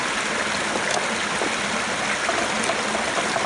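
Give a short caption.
A shallow stream flowing steadily over rocks.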